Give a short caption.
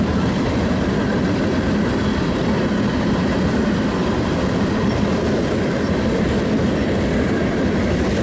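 Freight cars of a manifest train rolling past a grade crossing.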